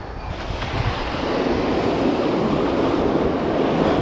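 Small surf waves breaking and washing up the sand, a steady rushing that swells slightly toward the end, with wind buffeting the microphone underneath.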